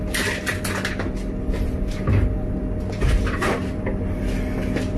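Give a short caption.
Plastic bag of granulated sugar crinkling and rustling as sugar is poured from it into a glass jar, with irregular knocks and clinks of the jar being handled. A faint steady hum runs underneath.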